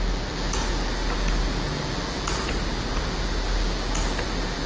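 Computer keyboard keys clicking now and then, about six sharp clicks roughly a second apart, over a faint steady low hum: copy-and-paste keystrokes duplicating a line of code.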